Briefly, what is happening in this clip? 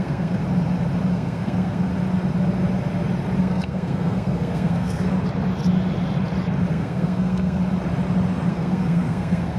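A steady, low mechanical drone from a running engine that holds one even level throughout.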